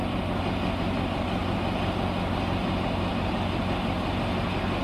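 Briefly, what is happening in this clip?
Alsthom AHK-class diesel-electric locomotive's diesel engine running steadily at low revs with an even, low hum.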